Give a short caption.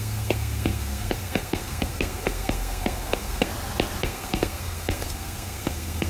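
Stylus tapping and clicking against a tablet screen during handwriting.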